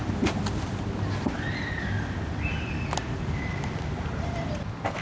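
Steady outdoor background noise with a few short chirping calls and one sharp click about one and a half seconds in.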